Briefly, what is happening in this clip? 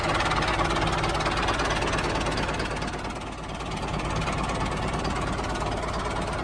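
Tractor engine running steadily with a fast, even low chugging.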